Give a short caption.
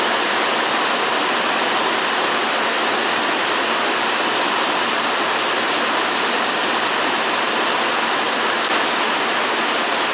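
Rain falling steadily in a tropical storm, an even, unbroken hiss.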